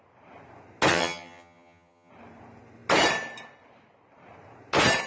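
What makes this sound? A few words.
pistol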